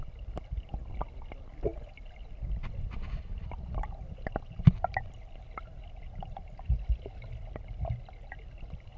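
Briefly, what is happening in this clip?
Shallow mountain stream heard with the microphone underwater: a steady low rush of flowing water, with many scattered sharp clicks and ticks.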